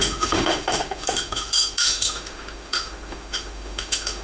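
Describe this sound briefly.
Knocks, clicks and scrapes of the Hoover Dustette hand vacuum's motor being fitted into its cylindrical housing.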